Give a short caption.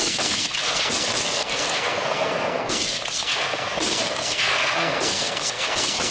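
A string of rifle shots, some single and some in quick runs of several shots.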